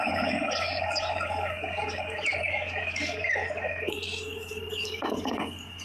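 Birds chirping in short, repeated calls over a steady hum of tones that fades out about halfway through; a few brief knocks come in the second half.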